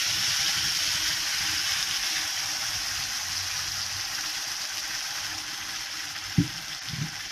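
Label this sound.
frying food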